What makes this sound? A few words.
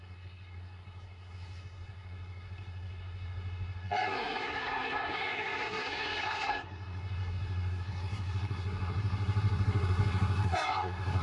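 diesel locomotive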